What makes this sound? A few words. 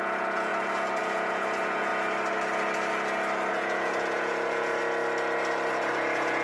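resonator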